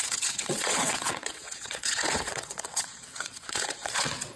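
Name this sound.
card pack wrapper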